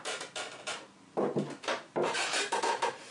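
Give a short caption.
Metal food tins and concrete-filled can weights being picked up and set down on a wooden table: a run of irregular knocks and clinks.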